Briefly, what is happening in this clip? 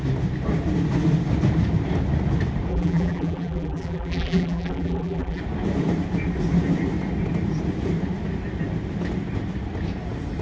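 Subway train running through a tunnel, heard from inside the front car: a steady rumble of wheels on the rails with faint clicking.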